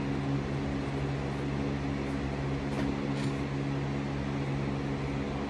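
Steady machine hum with an even hiss and no change in level, and a couple of faint light ticks about two and a half and three seconds in.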